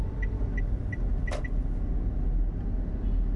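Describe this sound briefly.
Steady low rumble of a moving vehicle, engine, tyres and wind on the microphone.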